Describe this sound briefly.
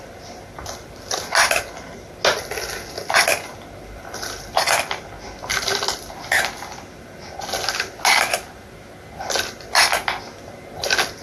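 Chopped walnuts being put into the hollows of cored apples in a paper-lined tin.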